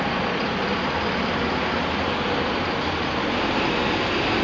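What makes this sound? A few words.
bus engine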